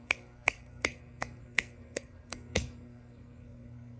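Fingers snapping in a quick, even run of about nine snaps, roughly three a second, stopping near three seconds in.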